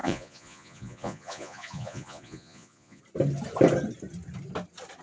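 Scattered knocks and rustling from plastic pet carriers being handled and carried, with one louder sound lasting about a second about three seconds in.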